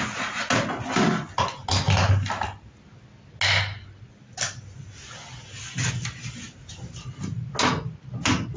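Scattered clicks and rustles of hands working on a Sharp CRT television, the loudest a sharp crack about three and a half seconds in, then the set's front power button clicked a couple of times near the end. The set stays dead, with no power-up sound: its power supply is faulty.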